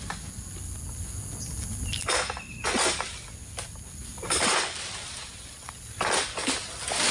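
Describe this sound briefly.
A Cap 111 long-pole sickle (egrek) cutting in the crown of an oil palm: a string of irregular rustling, scraping strokes as the blade is pulled through fronds and short fruit-bunch stalks, with the fronds shaking.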